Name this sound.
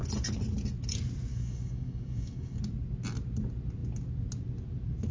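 lock and keys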